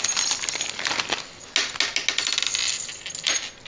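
Metal surgical screws and rods from removed spinal fusion hardware clinking together as they are tipped out of a plastic zip-top bag into a hand. A run of sharp clinks, with a few louder ones in the second half, over light rustling of the bag.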